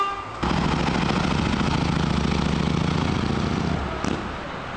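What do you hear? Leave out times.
Audi R8 V10 accelerating away, its engine note rising in pitch.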